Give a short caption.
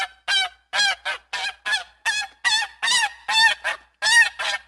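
Domestic geese honking.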